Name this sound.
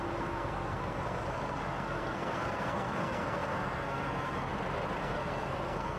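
engine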